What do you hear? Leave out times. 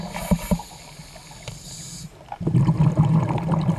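Scuba diver breathing through a regulator underwater: a short hiss on each inhale.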